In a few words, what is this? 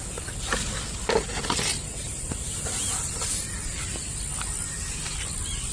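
footsteps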